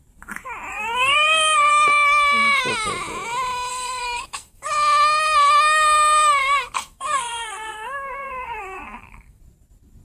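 Newborn baby crying: loud, high, long wails with short breaths between them, starting about half a second in and trailing off in a falling cry near the end.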